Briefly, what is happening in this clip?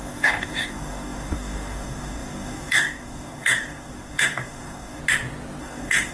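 Kitchen knife slicing a peeled banana into rounds on a plate.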